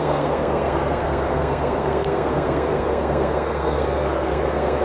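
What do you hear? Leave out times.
Steady background noise over a low hum.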